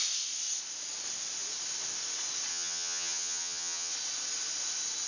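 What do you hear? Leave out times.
Steady hiss of sawmill machinery running.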